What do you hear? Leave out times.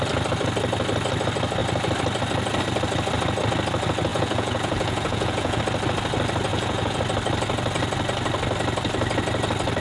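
Mercury 25 hp two-stroke outboard running on test with its freshly rebuilt carburettor.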